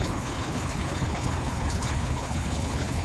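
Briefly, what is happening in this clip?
Street traffic noise, with the steady low hum of a vehicle engine running close by.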